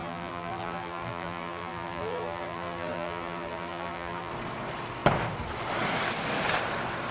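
A packed life-raft canister hitting the pool water with one sharp splash near the end, followed by about a second of spraying, churning water as it settles; before that only a steady low background hum.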